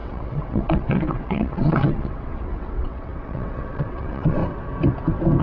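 Handling noises of a round plastic LED lantern being hung by its cord inside a car: clusters of clicks, taps and light knocks about half a second in and again over the last few seconds, over a steady faint background noise.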